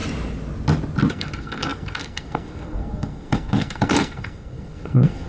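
Scattered small clicks and taps of a screwdriver and tiny screws against the hard drive's metal rails and the laptop chassis, as the drive-rail screws are worked into place.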